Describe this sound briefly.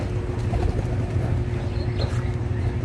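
A dove cooing over a steady low hum.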